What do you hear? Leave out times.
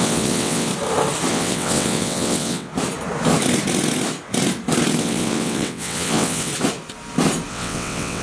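Excavator-mounted vibratory pile driver running steadily and rattling as it drives a PVC sheet pile into wet mud, with a few brief breaks in the noise.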